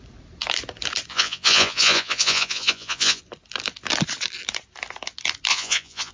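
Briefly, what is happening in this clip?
A snack bag being torn open and its plastic wrappers and tray crinkled in the hands. The crackling comes in several spells with short pauses between.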